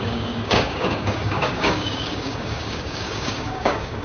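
Plastic wrapping rustling and crinkling as folded cloth is handled, with a few louder crinkles, over a steady background hum.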